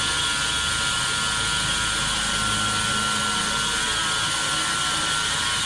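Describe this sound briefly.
Large vertical band saw running and ripping lengthwise through a log: a loud, steady machine noise with several high-pitched tones over a hiss.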